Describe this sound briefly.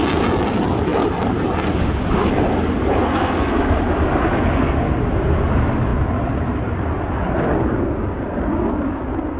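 Saab 35 Draken jet fighter flying past with its afterburning turbojet (Volvo Flygmotor RM6, a licence-built Rolls-Royce Avon) in afterburner.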